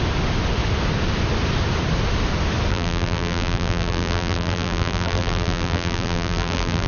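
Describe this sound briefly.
River water pouring over a wide weir in a white-water cascade: a loud, steady rushing of water.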